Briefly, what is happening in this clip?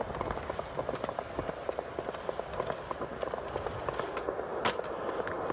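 Skateboard wheels rolling on concrete with a steady grinding rumble, broken by several sharp clacks of the board popping and landing on the ground.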